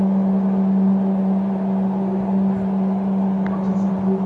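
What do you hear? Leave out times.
A steady low hum held on one pitch, with fainter higher tones above it and no change in level: an unidentified drone from the night sky, the kind reported as a hum like a motor or a trumpet.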